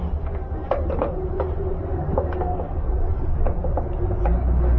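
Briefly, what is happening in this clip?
A Phillips screwdriver works a screw on a motorcycle's frame, making scattered small clicks and taps of tool on screw and metal.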